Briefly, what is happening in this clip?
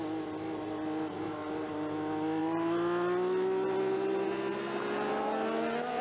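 Turbocharged Renault V6 of a 1986 Tyrrell Formula 1 car heard onboard under hard acceleration.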